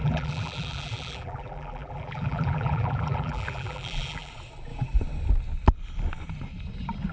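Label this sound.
water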